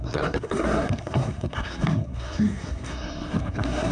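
Scattered bumps and knocks of a phone being handled and moved around close to the body, with a brief low hum of a voice about two and a half seconds in.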